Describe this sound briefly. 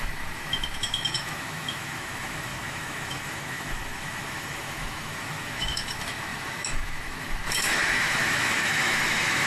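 Electric hand mixer whisking egg whites in a bowl.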